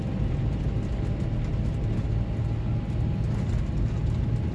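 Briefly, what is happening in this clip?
Scania DC13 inline-six diesel of a Scania K440IB coach running under way, heard from inside the passenger cabin as a steady low drone whose pitch drifts slightly up and down.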